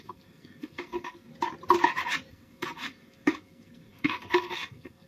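Spatula scraping and knocking inside a glass jar, working sticky wine-soaked fruit out into a mixing bowl: a run of short, irregular scrapes and taps.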